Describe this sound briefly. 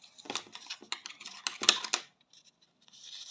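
Ready-to-use wax strips being handled.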